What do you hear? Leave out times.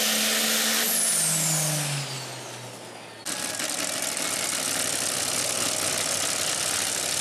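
Off-road race trucks on a dirt drag strip.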